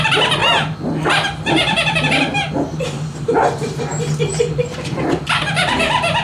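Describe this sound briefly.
A litter of corgi puppies yipping and whining almost without pause, many short high-pitched calls overlapping, over a steady low hum.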